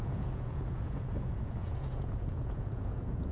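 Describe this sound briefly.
A Toyota FJ Cruiser driving slowly over a rough dirt trail.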